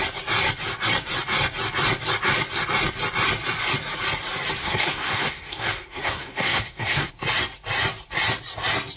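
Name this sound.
scrubbing brush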